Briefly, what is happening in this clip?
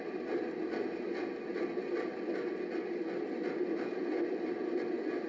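Norfolk and Western Class J 4-8-4 steam locomotive No. 603 and its train running, a steady heavy rumble, from a 1957 field recording played back on a vinyl record.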